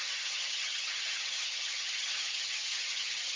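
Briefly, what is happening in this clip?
Cornstarch-coated whole snapper sizzling steadily as it shallow-fries in hot oil in a wok, a dense crackle.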